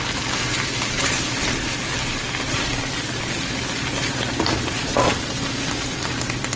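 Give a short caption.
Cut cluster beans (guar phali) frying in oil in a pan: a steady sizzle.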